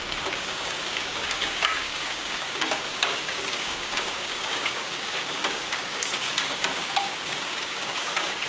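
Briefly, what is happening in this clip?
Steady rain falling, a constant hiss with many distinct single drop hits on a surface.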